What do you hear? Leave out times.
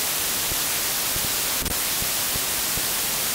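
Loud, steady hiss of static noise, strongest in the high range.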